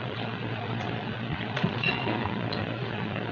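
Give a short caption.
Eating with the bare hand: fingers working through saucy chicken and chewing, with soft wet squishing.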